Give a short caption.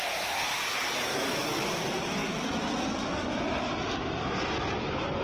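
Military display aircraft flying past overhead.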